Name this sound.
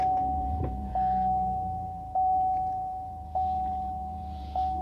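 truck engine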